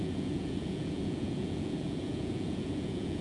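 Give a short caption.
Airbus A321 cabin noise during the climb: a steady roar of engines and rushing air, even throughout, with a faint high hum over it.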